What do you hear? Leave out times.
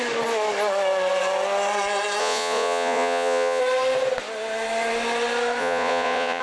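Ford Fiesta S2000 rally car's two-litre four-cylinder engine revving hard at full throttle, the note climbing with each gear and dropping sharply between shifts and on lifts into corners, in several short passes cut together.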